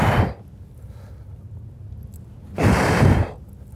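A man breathing hard while doing barbell squat reps: two loud breaths, one at the start and one about three seconds later.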